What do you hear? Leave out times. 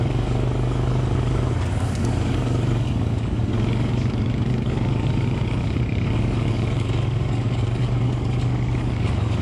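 Quad bike engine running steadily at cruising speed, heard close-up from the rider's seat.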